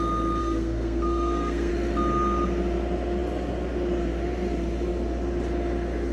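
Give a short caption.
A work machine's engine running steadily.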